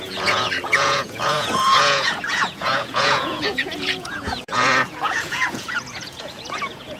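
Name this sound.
poultry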